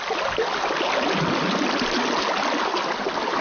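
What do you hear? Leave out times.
Steady rush of shallow river current rippling and gurgling over a stony bed.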